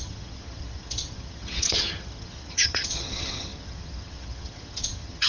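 A handful of faint, scattered computer mouse clicks. Just before the end, audio from the FM broadcast station the software-defined radio is tuned to starts playing.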